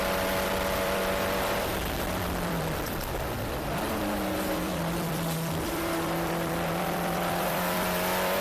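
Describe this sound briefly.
In-car sound of a Volkswagen GLI touring race car's turbocharged four-cylinder engine at racing speed: revs climb through several upshifts, hold steady at high revs.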